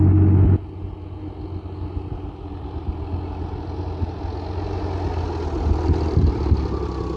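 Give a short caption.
Sonalika tractor's diesel engine running steadily, close and loud.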